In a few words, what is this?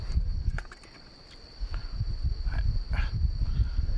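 crickets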